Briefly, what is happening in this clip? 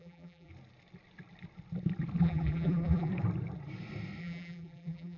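Diver's scuba regulator underwater.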